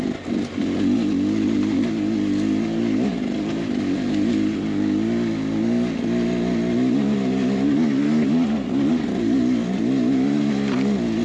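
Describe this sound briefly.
Beta X-Trainer 300 two-stroke dirt bike engine revving up and down under riding throttle, with the revs dropping briefly several times as the throttle is rolled off.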